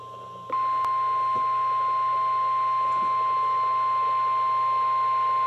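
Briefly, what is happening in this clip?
NOAA Weather Radio warning alert tone, one steady tone near 1050 Hz, sounding from weather radio receivers during a required weekly test.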